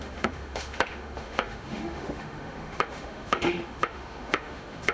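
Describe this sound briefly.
Kitchen knife chopping an onion on a wooden cutting board.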